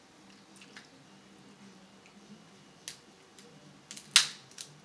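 Close-up eating of king crab legs: soft wet mouth and chewing sounds, then several sharp cracks as a crab leg's shell is snapped apart by hand. The loudest crack comes a little past four seconds in.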